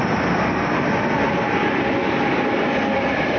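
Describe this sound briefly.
NJ Transit electric-hauled commuter train approaching and passing close by: a steady loud rush of wheels on rail.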